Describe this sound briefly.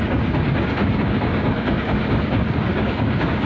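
Fishing boat's engine running steadily, a dense, unbroken low drone with a faint steady hum.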